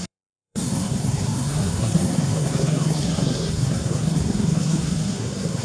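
A vehicle engine running with a steady low hum, broken by a short cut to silence just before half a second in.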